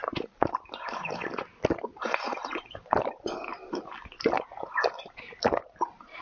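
Close-up wet slurping and sucking of a liquid through the spout of a glass vessel, in repeated surges of about half a second to a second each, with sharp mouth clicks between them.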